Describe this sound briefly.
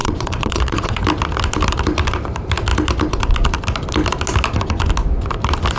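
Typing on a mechanical keyboard fitted with Everglide Aqua King linear switches (67 g, polycarbonate housing and stem, factory-lubed) on a polished brass plate: a continuous stream of muted keystrokes, broken by a few short pauses.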